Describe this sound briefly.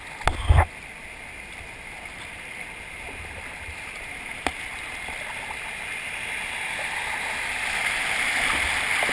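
Rushing water of a river rapid, a steady noise that grows gradually louder as the inflatable kayak runs into the whitewater.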